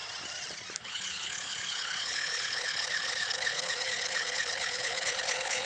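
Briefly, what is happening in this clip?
Small electric drive motors of a stunt RC car whining at speed as its wheels spin in dirt and against rocks. The whine cuts out and starts again several times as the throttle is released and reapplied.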